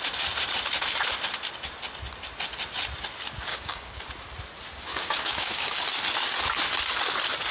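Crows trapped in a chicken-wire cage flapping and clambering against the wire mesh: quick clicks and rustles in two bursts, at the start and again from about five seconds in, quieter in between.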